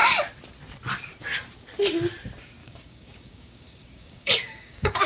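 Two dachshunds wrestling in play, giving short dog vocalizations in a few spells, with a quiet stretch about halfway through.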